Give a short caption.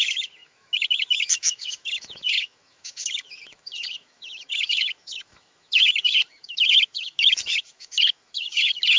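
A group of budgerigars chirping and chattering: short, bright calls in quick irregular runs with brief pauses between.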